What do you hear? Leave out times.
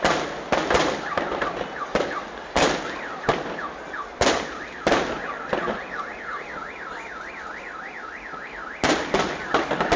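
A fireworks display.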